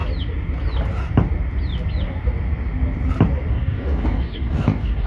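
A cleaver chopping raw beef on a wooden chopping block: a handful of separate, irregularly spaced knocks. Birds chirp with short, high downward notes in the background.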